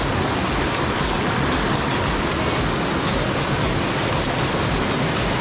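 Mountain stream water rushing, a steady even rush without breaks.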